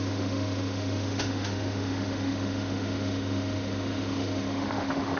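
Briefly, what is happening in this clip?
Steady electrical hum and fan noise from an induction cooktop heating a pot of water, with a couple of light clicks and some clatter as papaya leaves go into the stainless steamer basket.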